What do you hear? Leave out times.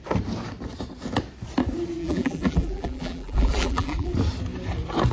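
Cardboard shipping box being opened by hand: irregular scrapes, taps and rustles as the flaps are pulled back.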